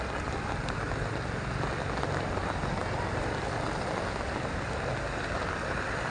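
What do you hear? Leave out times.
Steady wash of moderate rain falling, mixed with the rush of a swollen, fast-flowing drainage canal after heavy rain.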